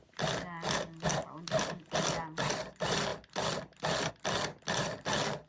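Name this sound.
hand blender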